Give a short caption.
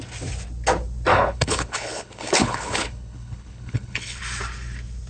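Sheets of paper and cardstock rustling and sliding as a stack of patterned papers is handled.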